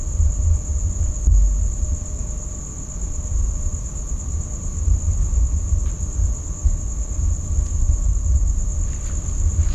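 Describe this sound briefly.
A steady, high-pitched chorus of night insects without a break, over a continuous low rumble, with a couple of faint clicks.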